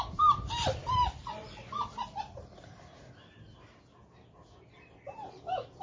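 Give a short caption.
Great Dane puppies whimpering in runs of short, high, squeaky whines while nursing under their mother.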